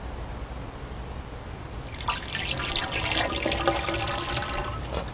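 Water pouring from a plastic jug into welded steel cooling tubes, splashing and dribbling for about three seconds from roughly halfway through: a fill test showing whether the welds are watertight.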